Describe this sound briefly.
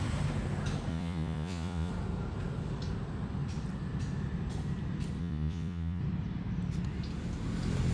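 Steady low rumble of a running motor engine, with a few light clicks scattered through it.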